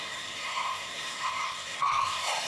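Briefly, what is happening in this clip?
A dog whimpering in a string of short, high whines, some bending in pitch.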